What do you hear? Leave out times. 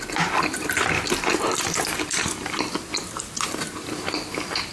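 Close-miked mouth sounds of a man eating pizza and chili cheese fries: chewing, smacking and soft crunching.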